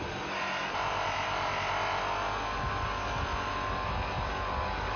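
Electric bench motor spinning a cloth buffing wheel, with the steel pickaxe head pressed against it for polishing: a steady whir with the rub of metal on cloth, growing fuller about half a second in.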